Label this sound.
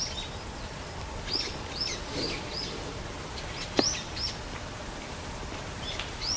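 bird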